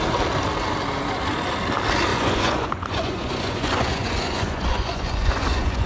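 Redcat Gen8 1/10-scale RC crawler driving slowly over dry dirt, twigs and pine needles: faint crunching of its tyres on the ground with a few small clicks.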